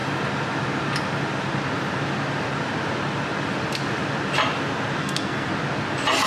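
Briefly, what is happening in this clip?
Cordless drill spinning the pinion of a GM 10-bolt rear differential.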